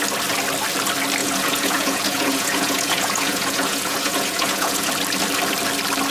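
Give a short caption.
Whitewater river rapids rushing over rocks, a steady, unbroken rush of water.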